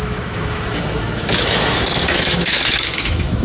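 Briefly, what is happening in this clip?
Glass entrance doors being opened.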